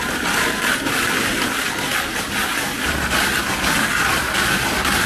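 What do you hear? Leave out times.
A hand float rubbing over freshly applied textured thin-coat render, a steady gritty scraping as the render is worked to its finish.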